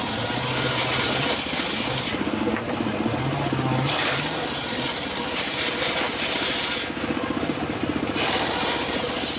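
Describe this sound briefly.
Homemade engine-driven table circular saw ripping teak boards: the engine runs under the saw, its pitch dipping and recovering with the load, and the blade hisses through the wood in three cutting passes, one after another.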